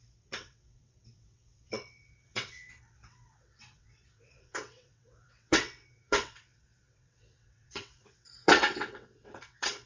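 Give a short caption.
A toddler banging on a toy xylophone's metal bars: single notes struck at uneven intervals, each ringing briefly.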